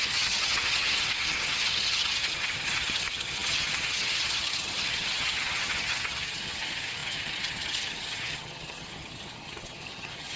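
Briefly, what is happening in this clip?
Sausages sizzling in a pan over an open campfire, a dense steady hiss with small pops, while the burning wood crackles.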